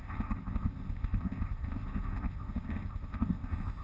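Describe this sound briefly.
Mountain bike tyres rolling and crunching over an icy, snow-covered dirt road, with the bike rattling and wind buffeting the GoPro's microphone. The noise is loud and steady, with a heavy low rumble.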